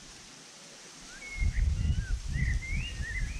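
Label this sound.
wind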